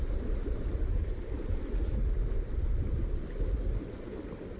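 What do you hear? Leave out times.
Creek water rushing over a shallow gravel riffle, a steady rush.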